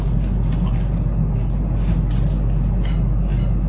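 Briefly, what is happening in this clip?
A person eating noodles and lettuce close to the microphone: chewing and biting, with a few sharp clicks of chopsticks and spoon against the bowl, over a steady low hum.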